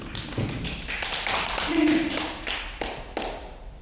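Scattered applause from a small audience: a few pairs of hands clapping, thinning out near the end, with a brief voice in the middle.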